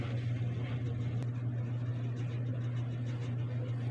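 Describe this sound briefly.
A steady low hum at an even level, with a faint hiss above it.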